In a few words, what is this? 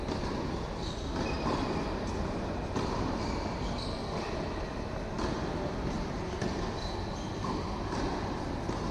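tennis ball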